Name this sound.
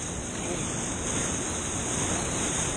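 river rapids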